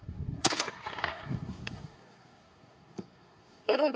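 A single shotgun shot fired into the air, sharp and loud, with a short echo after it. Two faint clicks follow later.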